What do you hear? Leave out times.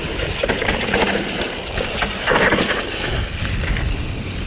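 Wind rushing over an action camera's microphone as a mountain bike rolls fast down a dirt singletrack, with tyre noise and a few sharp knocks and rattles from the bike over bumps.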